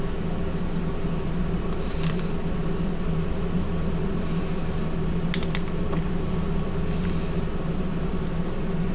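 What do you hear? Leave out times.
Hands crushing and crumbling reformed gym chalk into powder, with scattered crisp crunches and crackles. A steady background hum runs underneath and is louder than the crunching.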